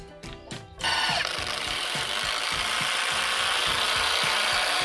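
Cordless drill-driver starting about a second in and running steadily under load, driving a long 140 mm structural screw into a timber rafter.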